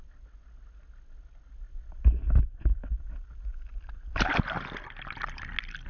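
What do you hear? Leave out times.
A camera plunged into sea water.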